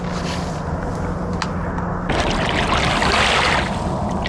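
A single faint sharp crack about one and a half seconds in, then water trickling and lapping against a kayak hull as the kayak moves across calm water.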